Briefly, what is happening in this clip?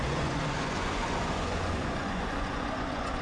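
Scania S520's V8 diesel truck engine running steadily as the truck and trailer manoeuvre.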